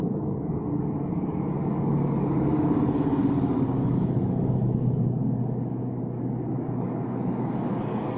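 Jet roar from F-22 Raptor fighters, powered by twin Pratt & Whitney F119 turbofans, flying overhead. A steady, loud rumble whose hiss swells about two and a half seconds in and again near the end.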